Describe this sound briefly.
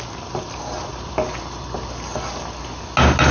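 A spatula stirring thick keema sauce in a metal wok, with light scrapes and scattered knocks against the pan, over a faint bubbling simmer.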